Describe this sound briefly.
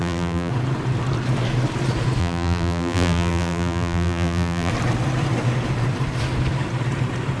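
Boat engine running with a steady low drone, over the wash of water and wind.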